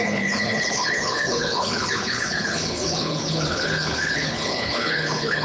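Many caged contest songbirds singing at once: dense, overlapping chirps and trills with many quick falling whistles.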